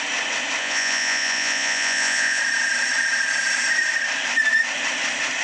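Lathe running steadily while turning a Teflon ball-joint bushing, with a high whine that strengthens about a second in and a brief, sharper squeal just before five seconds in.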